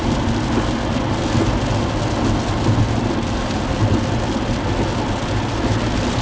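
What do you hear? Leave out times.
Steady road noise heard from inside a moving car's cabin in rain: tyres on wet pavement, the engine's low hum and rain on the car, with no clear change throughout.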